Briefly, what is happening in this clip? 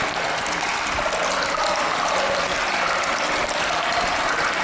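Steady sound of trickling, running water like a small stream, serving as the background track that masks subliminal affirmations.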